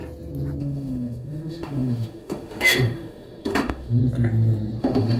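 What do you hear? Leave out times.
A metal ladle knocks and scrapes against an aluminium cooking pot and metal bowls as qurut sauce is ladled over bread.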